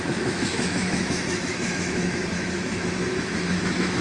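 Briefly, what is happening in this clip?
Loaded coal train's cars rolling past at speed: steel wheels on the rails give a continuous rumble with rapid clickety-clack and a steady low hum, as car after car goes by.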